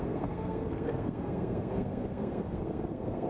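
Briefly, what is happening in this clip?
Daihatsu Charade G102's 1.3-litre four-cylinder engine at racing speed on a dirt autocross track, heard from outside the car, its pitch climbing under acceleration and dropping at each shift or lift several times over, over steady tyre and wind noise with a few brief knocks.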